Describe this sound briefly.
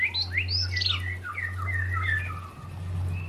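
White-rumped shama (murai batu) singing: fast runs of quick rising and falling whistled notes and chirps, coming in bursts with short gaps, over a steady low hum.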